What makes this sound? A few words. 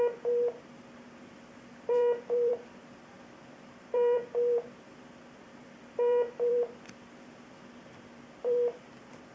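patient monitor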